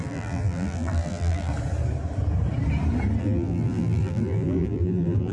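Jeep Wrangler engine running under load as it drives in a deep mud pit, a steady low rumble.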